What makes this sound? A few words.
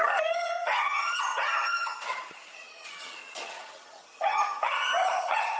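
dog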